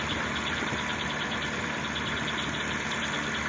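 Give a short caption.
Cessna 208B Grand Caravan's PT6A turboprop engine running on the ground, a steady high turbine whine over propeller noise. The level and tone change abruptly several times.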